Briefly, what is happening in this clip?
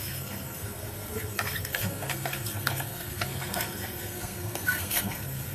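Hands pressing and patting a breadcrumb-coated potato tikki into shape, with soft crumb rustling and scattered light clicks.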